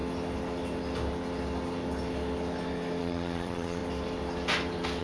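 A submersible sump pump running with a steady hum in the bottom of a plastic barrel of sugar syrup, pumping it out through PVC pipe and a hose. A single short click comes about four and a half seconds in.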